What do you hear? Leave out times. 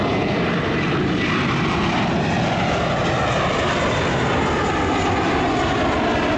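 Twin turbofan engines of a British Airways Airbus A320-family airliner at takeoff thrust.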